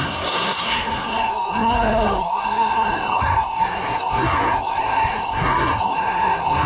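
A person running over boggy ground: rhythmic panting breaths and footfalls, about two a second, with a steady high ringing tone over them from about a second in until near the end.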